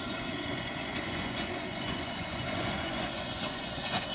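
Farm machinery engines running steadily at a distance, with a few light clicks and rattles.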